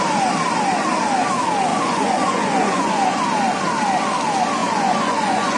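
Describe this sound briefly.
Emergency vehicle siren in fast yelp mode.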